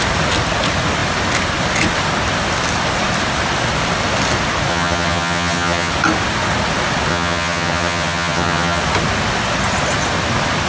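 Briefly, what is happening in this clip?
A kitchen knife clicking and scraping on a plastic cutting board while a small kisu (Japanese whiting) is filleted.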